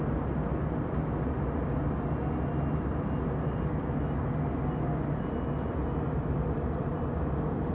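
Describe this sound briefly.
Steady roar of an airliner's engines and rushing air heard from inside the passenger cabin during the descent to land.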